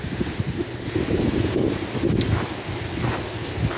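Wind buffeting a phone microphone in a low rumble, with faint scattered taps of footsteps on gravel and a single sharp click about two and a half seconds in.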